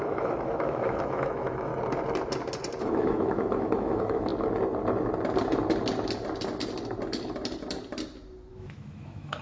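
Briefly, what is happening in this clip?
Marbles clicking on a wooden marble run track with scattered single clacks.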